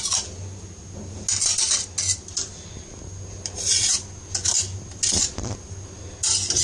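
A metal potato masher and spatula scraping and knocking against a nonstick frying pan as a thick mashed-potato and prawn filling is scraped together, in about eight short, irregular strokes.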